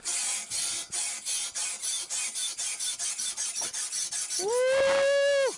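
A rapid rhythmic rasping close to the microphone, about four pulses a second. Near the end a man lets out a loud yell, held for about a second.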